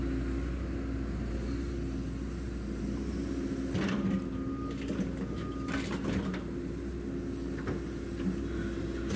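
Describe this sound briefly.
Cat 314 hydraulic excavator's diesel engine running steadily under load as the bucket pushes and lifts brush and small trees.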